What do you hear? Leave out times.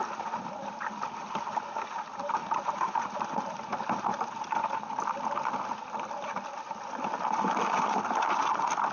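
Water rushing and splashing along the hull of a Ridas 26 keelboat sailing heeled over.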